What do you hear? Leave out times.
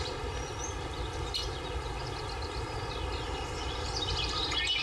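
Forest birds chirping and trilling over a faint steady hiss of background noise.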